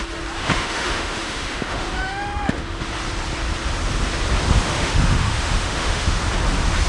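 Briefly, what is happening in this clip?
Skis scraping over tracked snow with wind rushing across the microphone as the skier heads down a steep slope.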